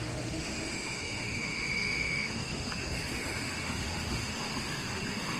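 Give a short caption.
Outdoor night ambience.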